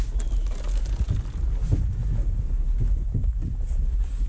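Steady low rumble of wind and handling on a camera microphone mounted on a canoe, with several dull knocks as the canoe is carried and lowered.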